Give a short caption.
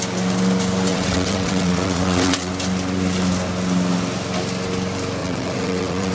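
Small gasoline lawn mower engine running steadily while the mower cuts grass, with a few sharp ticks over the engine tone.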